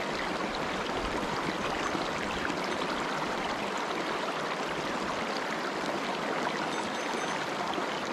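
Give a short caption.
Small, shallow mountain stream flowing over rocks and stones, a steady rush of water with no change.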